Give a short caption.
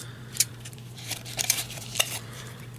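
Westcott non-stick scissors snipping twist ties on a cardboard packaging tray, with the cardboard handled and rustling: a run of irregular sharp snips and clicks.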